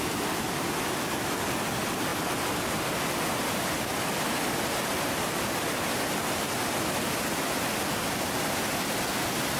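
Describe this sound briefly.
Huron River in flood rushing through its rapids: a loud, steady roar of whitewater.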